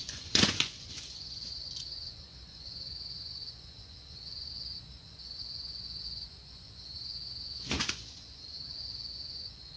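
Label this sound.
insects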